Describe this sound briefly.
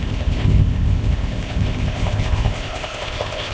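1962 Chevrolet Bel Air's 409 V8 idling steadily shortly after a cold start.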